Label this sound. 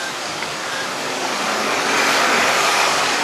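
city ambience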